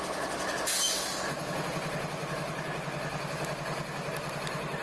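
Diesel locomotive of a CSX freight train running as it approaches, with a low, even pulsing. A brief hiss comes about a second in.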